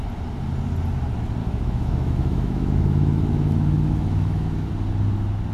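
A road vehicle's engine passing by, its low hum growing louder to a peak about halfway through and then fading.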